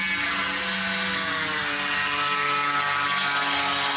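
Battery-powered RC speedboat's electric motor whining as the boat runs across the water. Its pitch slides down a little about one and a half seconds in, then the sound grows louder as the boat comes close near the end.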